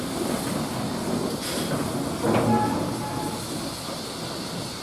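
Train running on the rails, with a sharp clatter just under one and a half seconds in and a brief high squeal about two and a half seconds in, the sound easing off toward the end.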